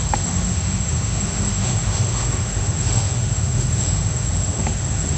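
Insects, crickets or the like, holding one steady high-pitched drone over a steady low rumble, with a few faint ticks.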